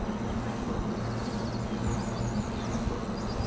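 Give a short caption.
Wind turbine running with a steady low hum.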